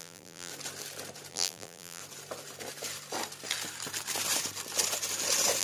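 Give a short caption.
Clear plastic protective film being peeled off a corrugated plastic roofing sheet.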